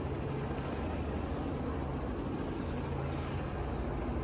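City street traffic: cars passing, over a steady low engine hum.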